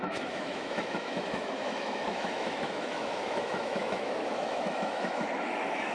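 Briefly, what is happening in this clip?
Steam-hauled passenger train passing close by at speed: the steady rumble of the locomotive and a long rake of coaches, with the wheels clickety-clacking over rail joints.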